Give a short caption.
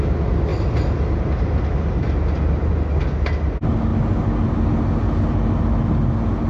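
A diesel HST passing at speed: its wheels click rapidly and regularly over rail joints as the Mark 3 coaches go by.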